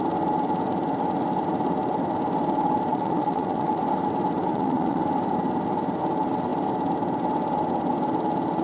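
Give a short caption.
8mm film projector running: a steady, fast mechanical clatter from the film-advance mechanism and motor.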